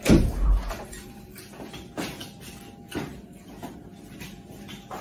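A deep thump just after the start, then four or so light knocks and clicks roughly a second apart, from someone moving about and handling things in a small room.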